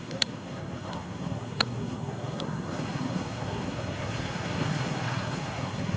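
A steady low mechanical rumble, like a running engine, with two sharp clicks about half a second and one and a half seconds in.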